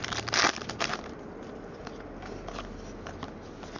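Foil wrapper of a Chrome baseball card pack being torn open and crinkled by hand. The crackling is loudest in the first second, then goes on as fainter rustling while the cards are pulled out.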